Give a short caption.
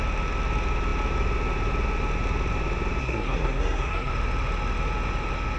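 Helicopter cabin noise in steady flight.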